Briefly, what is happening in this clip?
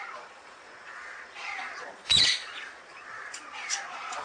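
Parrots squawking: loud, harsh calls in short bursts.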